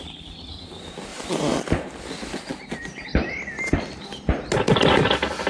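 Fishing tackle being handled: a series of separate sharp clicks and knocks, then a quick cluster of louder clicks about four and a half seconds in.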